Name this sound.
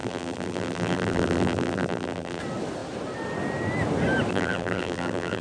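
ocean surf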